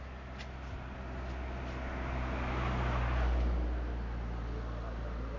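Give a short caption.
A motor vehicle passing close by.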